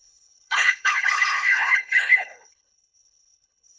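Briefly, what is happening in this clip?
A red junglefowl (labuyo) rooster crows.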